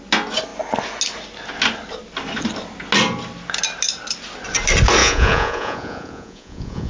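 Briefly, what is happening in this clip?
Metal clicking and clinking in bursts as a spanner turns and locks the table-stop bolt under the bandsaw's heavy tilting table.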